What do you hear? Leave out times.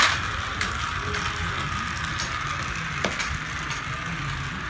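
Battery-powered Magic Tracks toy race car running along its flexible plastic track, a steady whirring hiss from its small motor and wheels.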